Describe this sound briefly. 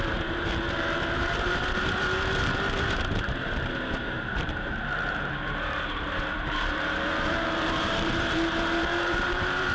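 Pro Truck race truck's engine at racing speed, heard from inside its own cockpit.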